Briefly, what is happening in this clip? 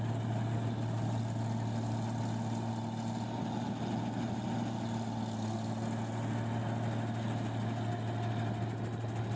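New Holland 1545 combine harvester running while it harvests rice: a steady engine drone with a constant low hum, and the running noise of the header and threshing machinery.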